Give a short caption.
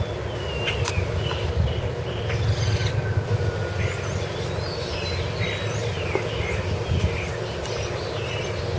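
Songbirds chirping and whistling on and off over a steady low background hum.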